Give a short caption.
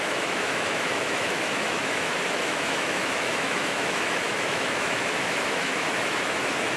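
Heavy rain falling steadily on leaves and roofs, a dense, even hiss, with runoff pouring off a roof edge.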